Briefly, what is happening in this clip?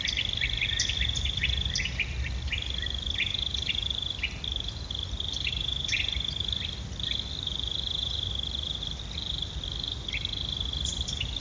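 High-pitched wildlife chirping: a steady high trill with many quick chirps over it, as in a chorus of insects and birds.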